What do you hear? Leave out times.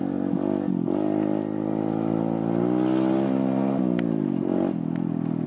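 Dirt bike engine being ridden hard, revving up and down, with knocks and rattles as it goes over bumps.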